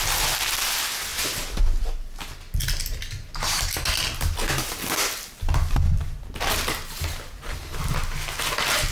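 Foil trading-card pack wrappers crinkling as they are swept aside, then a cardboard box of card packs being handled and emptied, with several sharp knocks and taps.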